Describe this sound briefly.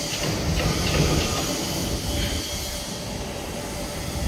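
Powered-up CNC grinding machine for UC bearing inner rings running.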